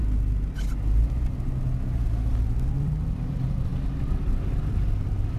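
Car engine and road noise heard from inside the cabin while driving: a steady low rumble, with the engine note rising about halfway through as the car picks up speed. A single brief click about a second in.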